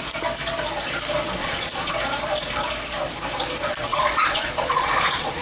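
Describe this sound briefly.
Nile monitor eating hard-boiled egg from a ceramic bowl: small wet mouth clicks and smacks.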